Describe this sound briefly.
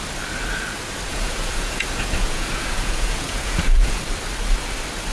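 A frog croaking in short calls several times.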